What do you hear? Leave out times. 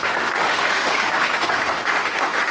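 The last chord of a wind band fades away in the hall.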